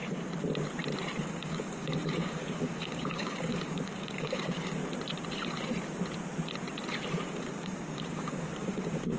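Water lapping and dripping against a kayak, a run of small irregular clicks and splashes over a soft steady hiss, with one sharper knock near the end.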